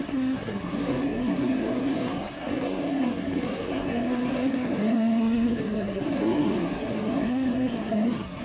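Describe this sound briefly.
Husqvarna TE300i two-stroke single-cylinder enduro motorcycle being ridden on a muddy trail. Its engine pitch rises and falls as the throttle is opened and closed.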